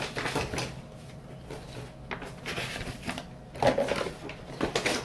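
Someone rummaging through art supplies: irregular short bursts of rustling and clatter, several times.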